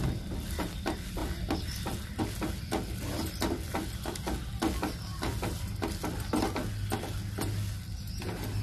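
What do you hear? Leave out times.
Wooden spatula scraping and knocking against a nonstick pan while stirring a thick coconut barfi mixture of grated coconut, milk powder and sugar on low heat; irregular clicks and scrapes. The mixture is near the point where it sets.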